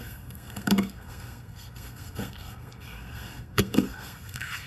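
Fillet knife scoring a whole flounder down to the backbone: a few faint, scattered clicks and knocks as the blade cuts through the skin and bones.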